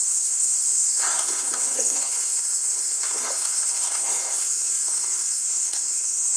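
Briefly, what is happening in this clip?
A chorus of insects shrilling steadily and high-pitched, with no break or change.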